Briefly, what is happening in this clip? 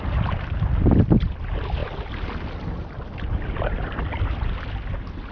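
Stand-up paddleboard paddle strokes splashing and sloshing through the water, with wind rumbling on the microphone.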